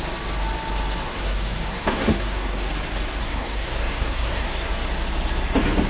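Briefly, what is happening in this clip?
Truck-mounted JunJin concrete boom pump on a UD Quester truck running steadily on its diesel engine while pumping concrete.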